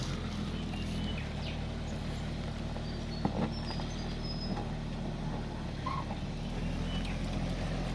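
Jeep Grand Cherokee ZJ's engine running steadily at low revs as it crawls over rocks in low range, with a single sharp knock about three and a half seconds in.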